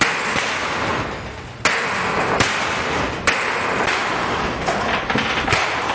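Sledgehammers striking a corrugated iron sheet fence on a wooden frame: about five loud, sharp bangs at irregular intervals, with a few fainter knocks between them, over a steady background noise.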